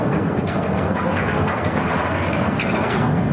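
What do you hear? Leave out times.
Loud, steady rushing and rumbling noise on the open deck of a tugboat under way: wind buffeting the microphone over the vessel's running noise.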